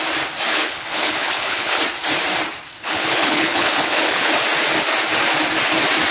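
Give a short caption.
Thin plastic disposable isolation gown crinkling and rustling as it is unfolded, shaken out and pulled on over the arms.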